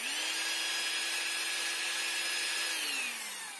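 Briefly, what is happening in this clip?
Large brushed DC motor running flat out on a 50-volt DC battery pack, a high steady whine.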